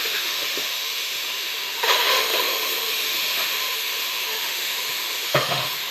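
Raw meat pieces being put into an aluminium pressure cooker over a steady hiss, with a louder knock against the pot near the end.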